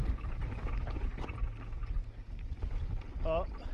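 Mountain bike rolling fast down a dirt trail: steady wind rumble on the microphone, with tyre noise and scattered clicks and rattles from the bike over loose dirt and stones. A brief wavering voice-like call sounds about three and a half seconds in.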